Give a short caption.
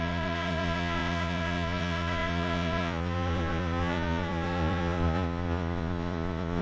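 Parrot Disco drone's electric pusher motor and propeller whining at a steady pitch over rushing airflow.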